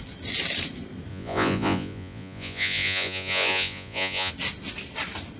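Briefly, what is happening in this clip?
Dry, papery shallot skins being peeled off with a small knife: faint, irregular crackling and tearing.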